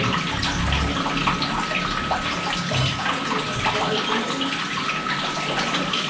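Steady background hiss with a faint high steady tone, under small scattered clicks and ticks from a Marauder rotary pellet magazine being handled as a pellet is set in it.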